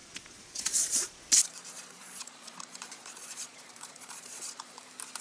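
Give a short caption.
Paper masking tape being pulled off the roll, torn and pressed down, with crinkling paper and small handling ticks.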